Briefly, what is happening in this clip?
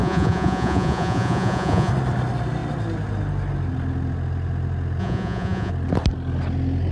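Bobcat T870 compact track loader's diesel engine running, its pitch stepping up and down as the hydraulics work the lift arms and bucket.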